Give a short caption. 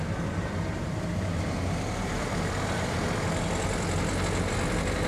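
Van driving along a road, heard from inside the cab.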